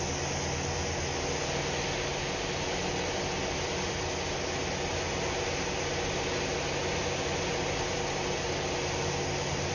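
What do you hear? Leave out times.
Hawker Sea Fury T20's radial piston engine running steadily in flight, heard from inside the cockpit as a loud, even drone with a high rushing hiss of airflow.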